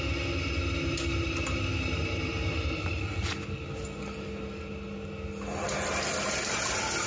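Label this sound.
water tap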